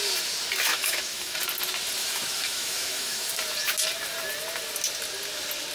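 Scattered sharp metallic clicks and clinks of bolts, tools and the motorcycle's metal sprocket cover being handled, the loudest about three and a half seconds in. A faint wavering whine glides up and down in the background.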